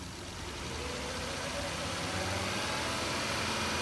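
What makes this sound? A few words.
car engine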